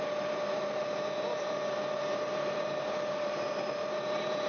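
Helicopter in flight heard from inside the cabin: a steady drone of engine and rotor noise with a constant high whine running through it.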